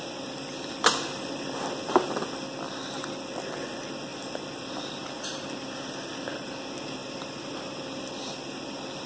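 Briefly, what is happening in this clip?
Steady faint electrical hum.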